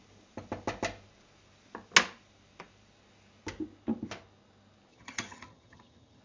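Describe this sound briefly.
Dishes and cutlery clinking and knocking in scattered bursts.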